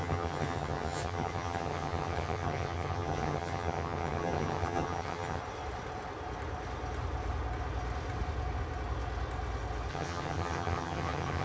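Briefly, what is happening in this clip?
Class 47 diesel-electric locomotive 47449, its Sulzer twelve-cylinder engine running with a steady drone over a deep rumble.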